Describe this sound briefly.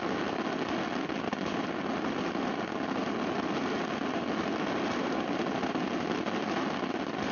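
Daytime ground fireworks barrage: firecrackers going off in a dense, unbroken crackle that holds steady throughout.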